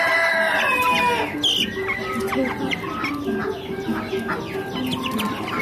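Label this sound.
chickens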